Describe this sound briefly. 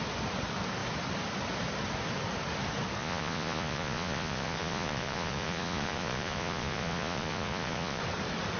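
River water rushing over rocks and small cascades: a steady, even rush with no breaks.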